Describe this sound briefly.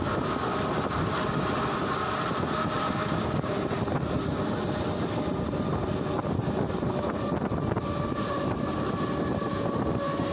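Mumbai suburban local train (EMU) running, heard from its open doorway: a steady rush of running noise with the traction motors' whine slowly falling in pitch as the train slows toward a station.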